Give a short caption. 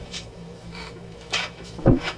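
Small clicks and rustles of objects being handled at a desk.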